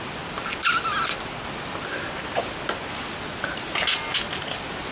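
Makeup brushes and an eyeshadow palette being handled: a short scrape, then several light, sharp clicks and taps.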